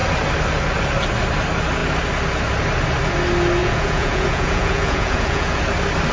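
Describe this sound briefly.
Tractor engine running steadily at idle, heard from inside the cab.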